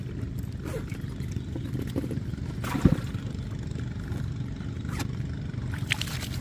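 Steady low drone of a motor, with scattered clicks and a sharp thump about three seconds in, and a rush of noise near the end.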